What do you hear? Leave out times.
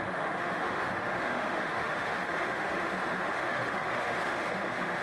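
Steady road noise inside a moving car's cabin: tyres and engine rushing evenly at freeway speed, with a few brief bumps.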